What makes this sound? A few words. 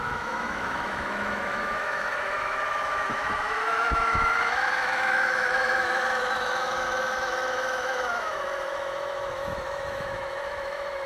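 model boat motor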